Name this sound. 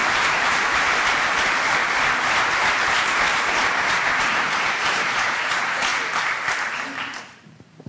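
applause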